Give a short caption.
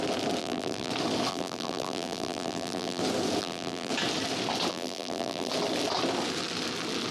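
Oil bubbling and sizzling steadily in a wok as battered squid pieces deep-fry.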